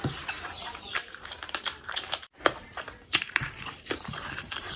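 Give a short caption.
Close-miked wet chewing and lip-smacking of a mouthful of fatty pork curry and rice, with many irregular sticky clicks.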